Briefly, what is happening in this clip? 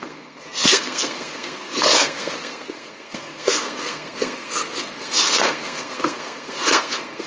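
Cotton fabric and interfacing rustling and crumpling in irregular bursts as a sewn fabric basket is worked right side out through a gap left open in its seam.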